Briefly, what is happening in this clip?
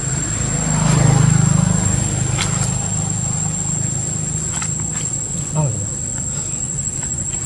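A steady, high-pitched drone of insects over a low background hum.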